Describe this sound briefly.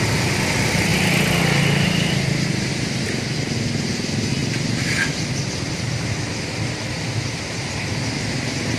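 Street traffic with motorcycles running past, mixed with the continuous twittering of a huge flock of swallows gathered on overhead wires.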